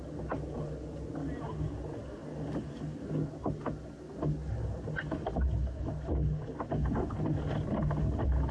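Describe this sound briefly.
Water slapping and lapping against the hull of a Hobie sailing kayak, with scattered small clicks.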